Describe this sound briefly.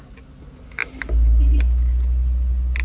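A phone camera being adjusted in its mount: small clicks and knocks.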